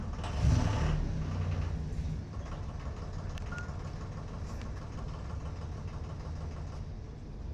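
Valley Beaver tow tug running as it backs up and comes to a stop, with a louder surge about a second in and a single short reversing beep a few seconds in. The engine then runs steadily and grows quieter near the end.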